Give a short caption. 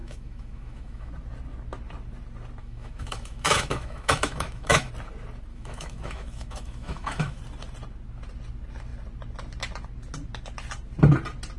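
Artificial fall leaves and their stems being handled and pushed into a styrofoam base: short, scattered bursts of rustling and scraping.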